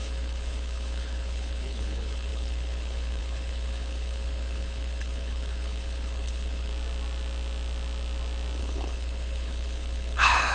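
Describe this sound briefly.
Steady low electrical mains hum on the recording.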